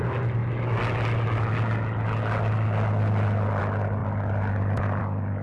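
Piston V-12 engines of a P-51D Mustang and a P-38J Lightning flying by in formation: a loud, steady, low propeller-engine drone. It swells to its loudest about three and a half seconds in and fades away near the end.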